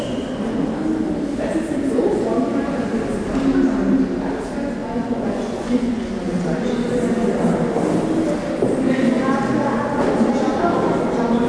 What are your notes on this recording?
kunst, atmo, austellungshalle, raum